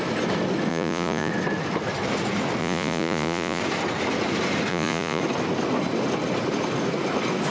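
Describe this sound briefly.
New Zealand Railways JA class 4-8-2 steam locomotive No. 1250 passing close by with its train.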